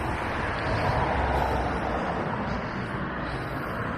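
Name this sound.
ambient noise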